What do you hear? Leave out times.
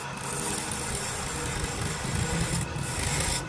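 Hand turning chisel cutting a spinning wooden baluster blank on a wood lathe: a continuous rasping, scraping sound of shavings being cut, growing and easing as the tool bites, over the lathe's steady hum.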